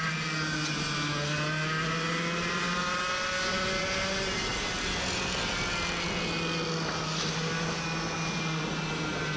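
Racing go-kart engine running at speed, heard onboard, its pitch rising and falling with the throttle through the corners.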